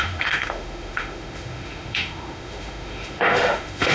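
A small cosmetic jar and its cardboard box being handled: a few light clicks and taps, then two short bursts of rustling near the end.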